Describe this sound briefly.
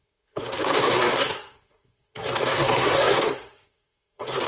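Overlocker (serger) stitching in stop-start runs.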